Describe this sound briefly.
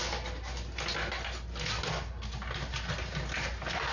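Sugar being poured from its bag into a drink jug: irregular crackling and pattering, with a few louder rustles of the bag.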